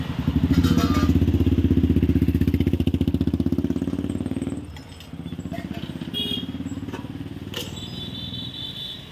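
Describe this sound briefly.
Roadside street ambience.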